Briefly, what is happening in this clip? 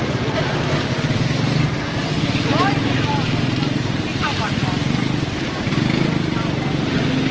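Busy street ambience: traffic and motorbike engines running steadily, with people talking in the background.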